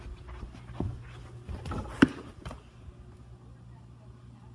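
Footsteps and handling noises as things are moved around a cardboard box, with one sharp knock a little after two seconds in, over a low steady hum.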